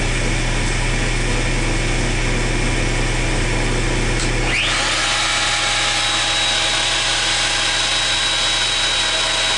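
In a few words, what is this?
router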